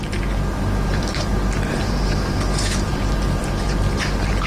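A husky chewing a piece of pear: irregular soft crunching and clicks of its teeth, with a couple of sharper clicks near the end, over a steady low hum.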